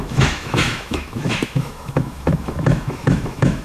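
Gear lever of a Hyundai i30 N with a newly fitted short shifter being worked through the gates, making a string of sharp clicks and clunks. The shift is stiff, and something is blocking fifth and sixth gear.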